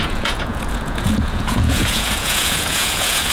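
Thin plastic takeout bags rustling and crinkling as they are handled and opened, in a run of short crackles.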